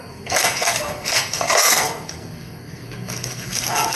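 Handling noise from food preparation on a plate: three short bursts in the first two seconds.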